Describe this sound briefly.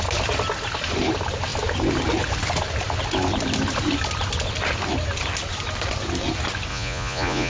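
Large steel wok of hot water being stirred as a yellow meal is mixed in: liquid sloshing and trickling.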